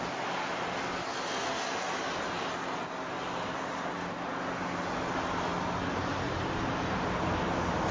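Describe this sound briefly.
Road traffic: a steady wash of passing cars.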